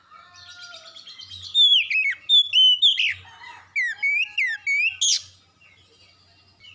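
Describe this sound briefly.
Oriental magpie-robin (kacer) singing.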